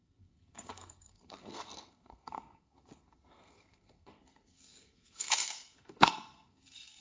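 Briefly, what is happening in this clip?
Hands handling small silicone and plastic toys, including a zippered silicone pouch: irregular scraping, rubbing and clicking noises in short bursts, louder in a few spots.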